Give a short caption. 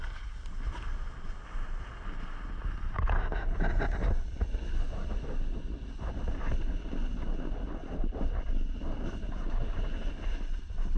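Wind buffeting the microphone in a heavy, uneven rumble.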